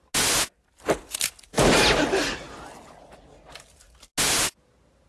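Two short bursts of TV static hiss, each about a third of a second, one near the start and one about four and a half seconds in. Between them come a few light clicks, then a single loud movie gunshot about two seconds in, its echoing tail fading over about two seconds.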